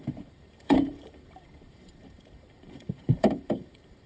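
Sharp knocks and thumps on a fishing boat's deck and hull, with light clatter, as a person moves about on board: one at the start, one about a second in, and a quick run of three near the end.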